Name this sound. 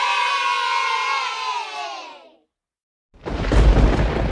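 thunder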